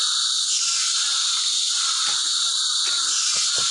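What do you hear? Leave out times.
Forest insect chorus.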